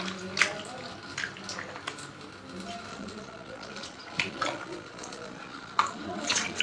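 Wet squelches and slaps of a hand shifting slippery fish around in a basin, with a scattering of short, sharp wet clicks.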